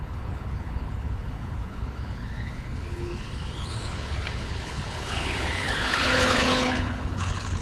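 Traxxas Funny Car RC drag car running on pavement. The whine of its four-pole brushless motor rises steeply as it accelerates, then a louder rush of motor and tyres swells and peaks about six and a half seconds in, over a steady low rumble.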